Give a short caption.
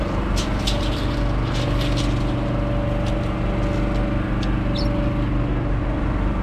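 Diesel engine of a Peterbilt semi truck idling steadily.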